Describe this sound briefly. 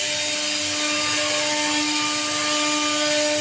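CNC router spindle running steadily with a high whine over a hiss of cutting, its bit carving a relief design into a teak door panel.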